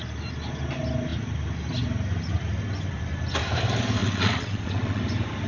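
A low, steady engine rumble, with a brief rush of noise a little past halfway through.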